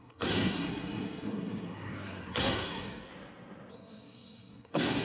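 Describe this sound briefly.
Raccoon "Poker Race" 9-shot 500-gram firework cake firing.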